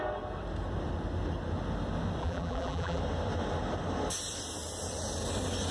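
CSX diesel locomotives running light past at close range: a steady low engine rumble with wheel-on-rail noise. The horn's blast cuts off right at the start, and a loud hiss comes in about four seconds in as the units go by.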